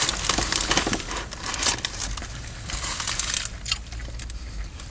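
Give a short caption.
Paper burger wrappers crinkling and rustling as they are handled, with irregular crackles.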